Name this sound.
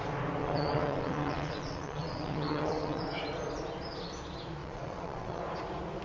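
buzzing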